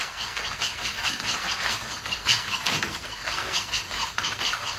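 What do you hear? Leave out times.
Quick, irregular pattering and clicking of small dogs' paws and claws on a foam play mat as two dogs scamper and play.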